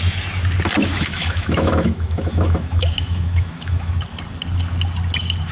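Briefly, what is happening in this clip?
Big Guy Baits flaptail musky topwater lure being retrieved across the water surface.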